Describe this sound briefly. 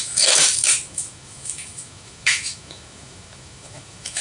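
Clear plastic food box crackling and clicking as it is handled and its lid is worked at.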